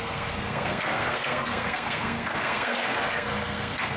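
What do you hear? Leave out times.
Hitachi hydraulic excavator running steadily, a constant whine over the engine, while its steel bucket scrapes and crunches through debris on the ground with many short cracks and knocks.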